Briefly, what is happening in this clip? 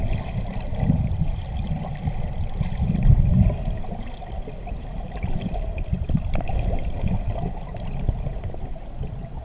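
Underwater ambience heard through a submerged camera housing: an uneven, muffled low rumble and gurgle of water moving around the housing as a spearfisher swims.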